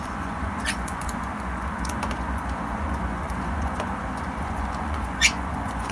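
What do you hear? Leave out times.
Parrotlet and red-rumped parrot pecking and nibbling at a small cookie on a cage-floor pad: scattered sharp beak taps at irregular intervals with light scratching, over a low steady hum.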